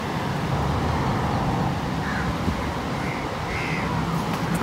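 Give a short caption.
A few short bird calls over a steady low background hum.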